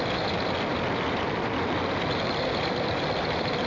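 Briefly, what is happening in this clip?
Car driving along a road: steady engine and tyre noise.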